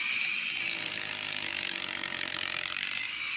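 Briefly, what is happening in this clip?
A 7 kg corded electric demolition hammer, also called a breaker or LT hammer, driving a chisel bit into a brick wall. It runs loud and continuous, breaking out brick and mortar to open a hole.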